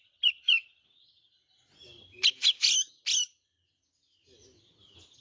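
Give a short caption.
Grey-cheeked bulbul (cucak jenggot) singing.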